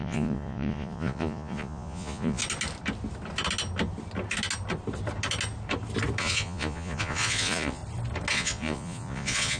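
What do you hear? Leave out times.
Torque wrench ratcheting as bolts are tightened to 45 lb-ft.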